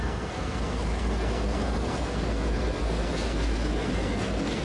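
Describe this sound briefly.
BNSF freight train's diesel locomotives approaching and passing.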